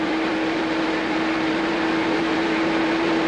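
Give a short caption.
Open wind tunnel running up to speed: a steady hum over a rushing hiss of air, slowly getting louder and a little higher in pitch as the airspeed rises toward 100 miles an hour.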